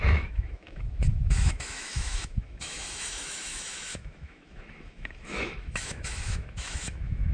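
Air hissing out of a mountain bike tire's valve in a series of short bursts, the longest lasting over a second, as the tire pressure is lowered for more grip on the trail.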